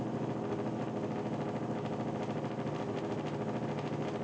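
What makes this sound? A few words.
car engine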